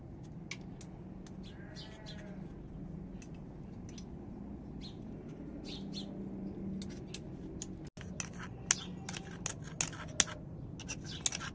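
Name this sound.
spoon and mortar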